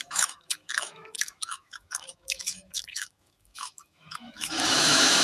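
Close-miked chewing of rice and mutton curry, a quick run of wet mouth clicks and crunches for about four seconds. Near the end a loud rushing noise lasts about a second, then the sound cuts off suddenly.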